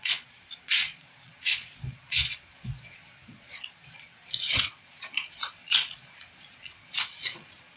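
Yu-Gi-Oh! cards being shuffled: a run of sharp, rasping strokes about two-thirds of a second apart for the first couple of seconds, then lighter, irregular clicks and slides of cards.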